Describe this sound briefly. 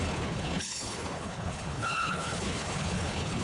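Freight train of tank cars rolling past close by: the steady rumble and clatter of steel wheels over the rails, with a few brief high-pitched wheel squeals.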